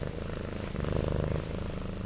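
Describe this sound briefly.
Domestic cat purring steadily close to the microphone.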